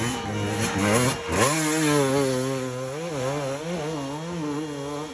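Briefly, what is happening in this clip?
Enduro dirt bike engines revving hard on a steep climb, the pitch swinging rapidly up and down with the throttle.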